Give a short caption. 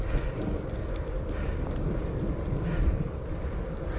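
Wind buffeting the microphone on a moving bicycle in the rain, over the wet rush of tyres and spray.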